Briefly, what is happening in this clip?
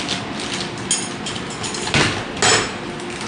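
Plastic zip-top bag crinkling as it is handled and pulled open.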